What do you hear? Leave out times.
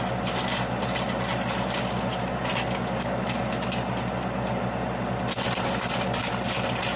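Plastic bags of shredded cheese crinkling as the cheese is shaken out over macaroni in a foil pan.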